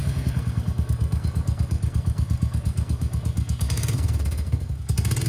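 Royal Enfield Meteor 350's single-cylinder engine running loud at idle, just started, through an exhaust with the catalytic converter removed: a rapid, even thumping beat. Two brief rattly bursts come about three and a half and five seconds in.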